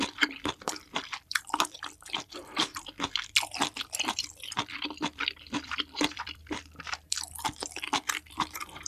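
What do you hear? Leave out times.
Close-miked eating of spicy seafood ramyeon: a dense run of wet chewing and mouth clicks.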